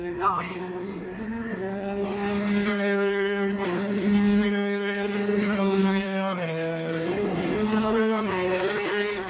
Castle Donington, UK - British Motorcycle Grand Prix 2002 ... 125 ...
British Motorcycle Grand Prix 2002 ... 125 ... free practice and qualifying ... one point stereo mic to mini-disk ... commentary ...
Derby, UK, July 2002